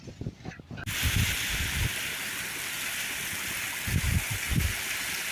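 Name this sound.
rain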